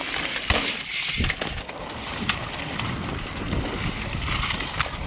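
Mountain bike riding down a dirt downhill trail: tyres rolling over dirt and dry leaves, with the bike's chain and frame rattling and knocking over the bumps, the loudest knocks about one second and a second in.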